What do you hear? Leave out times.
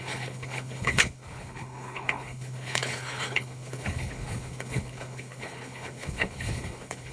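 Small screws being turned by hand into the threaded holes of an aluminium printer-frame plate: irregular metal clicks, ticks and scraping.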